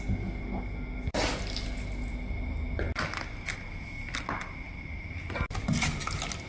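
Kitchen handling sounds: scattered sharp clicks and knocks of a spatula, wok and plastic food containers over a steady background hiss with a faint high whine.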